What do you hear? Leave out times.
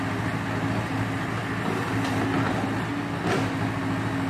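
Hyundai compact excavator's diesel engine running steadily at work.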